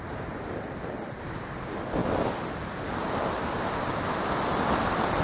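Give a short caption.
Wind rushing over the onboard camera of a radio-controlled motor glider in flight.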